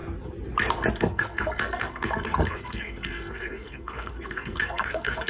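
Fork beating eggs and heavy cream in a ceramic baking dish: quick, uneven clicking of the fork against the dish, with the liquid sloshing.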